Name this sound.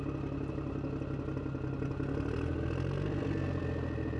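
engine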